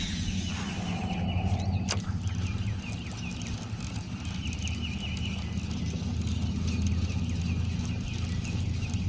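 A cast with a baitcasting rod and reel: a sudden swish with the spool whirring and fading off, then a single sharp click about one and a half seconds in. Birds chirp steadily in the background over a low, steady hum.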